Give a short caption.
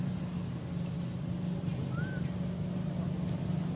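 A motor running steadily with a low hum.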